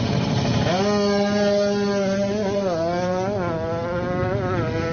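Kawasaki Ninja drag-race motorcycle at full throttle down the strip. About a second in, its engine note holds one steady high pitch, then climbs and drops back several times as the rider shifts up through the gears.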